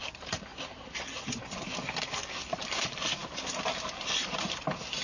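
Close-up chewing and mouth sounds of people eating a crispy chicken burger and salad, with a crinkling paper wrapper. There is one sharp click shortly before the end.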